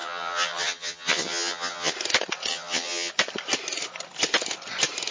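Two fencing staple guns, a Milwaukee M18 FUEL cordless stapler and a Stockade gas-powered stapler, firing 9-gauge staples into wooden fence posts in quick succession: sharp, irregular shots at about four a second, often overlapping, over a steady mechanical whir.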